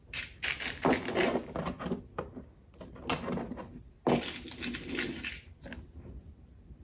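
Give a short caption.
Irregular clicks, taps and short scrapes of small hardware being handled: bolts with T-nuts fitted through a Y-axis stiffener panel and slid into the slot of a CNC machine's Y rail.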